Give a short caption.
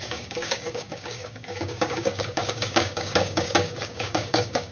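Wire whisk beating a runny chocolate cake batter in a plastic bowl.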